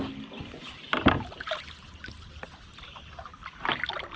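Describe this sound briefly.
Kayak being paddled: irregular splashes of the paddle blades and knocks against the plastic hull.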